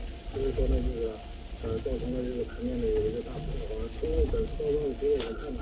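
Inside a car driving in heavy rain: steady low road rumble and rain hiss on the car. Over it comes a recurring low wavering tone in stretches of about a second, with short gaps between them.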